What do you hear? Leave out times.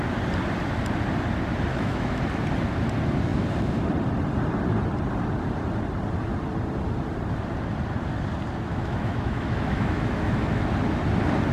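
Steady wash of small ocean waves on a sandy beach, with wind noise on the microphone.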